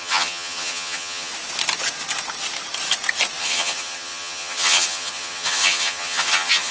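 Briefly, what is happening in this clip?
Gloved hands working a new ribbed serpentine belt around the engine's pulleys: faint, irregular clicks, rubs and rustles.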